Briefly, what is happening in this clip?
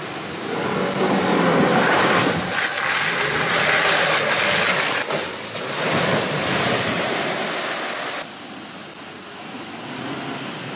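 Land Rover Defender 90 driving up a muddy track: mostly the rush of tyres working through wet mud, with little engine tone. The sound swells as it passes close.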